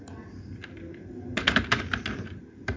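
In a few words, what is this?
keyboard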